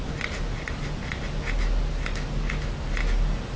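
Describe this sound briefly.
Cuda Micro Titanium fishing-line scissors snipping thin pink fishing line into short pieces.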